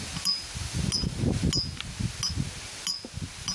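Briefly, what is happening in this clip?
Wind buffeting the microphone in gusts, with a scatter of short, sharp high clicks at irregular intervals.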